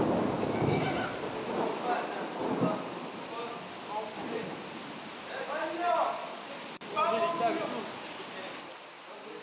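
Indistinct voices of people talking at a distance, over a hiss of background noise that is loudest in the first two seconds.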